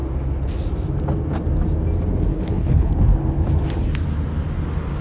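Steady road and engine rumble inside a moving car's cabin, broken by a few short sharp clicks and knocks, with a quick run of three about four seconds in.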